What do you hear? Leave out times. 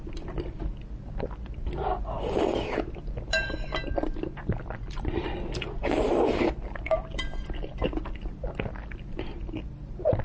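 Close-miked eating: repeated chewing and mouth sounds from mouthfuls of braised eggs, with a spoon and chopsticks clinking now and then against the bowl.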